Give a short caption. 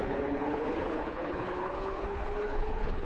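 Car engine accelerating, heard from inside the cabin in a road tunnel.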